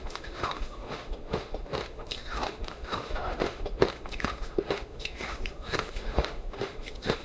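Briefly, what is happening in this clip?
Close-miked biting and chewing of shaved ice powdered with matcha: continuous, dense crunching and crackling.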